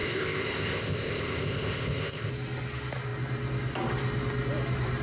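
Steady low hum of a store's indoor background, with a single sharp knock about three and a half seconds in.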